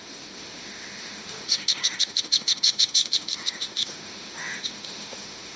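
An animal's rapid chattering call: a run of about eighteen short, high notes at roughly eight a second, lasting about two seconds and fading at the end, followed by one shorter, lower call.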